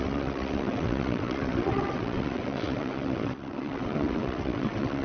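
Steady low rumbling background noise in the room, dipping briefly about three and a half seconds in.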